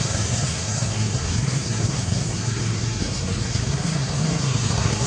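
Steady outdoor background noise: a low, even rumble with a high hiss above it, with no distinct events.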